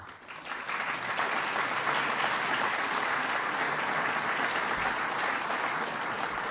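A large seated audience applauding: many hands clapping together, swelling over the first second, holding steady, then easing off near the end.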